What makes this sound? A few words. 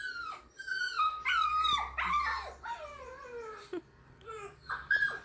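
dog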